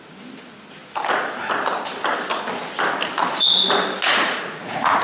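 Table tennis doubles rally: the ball clicking sharply off bats and table, about two hits a second, starting after a quiet first second. There is a brief high squeak midway, and the loudest hit comes about two-thirds of the way through.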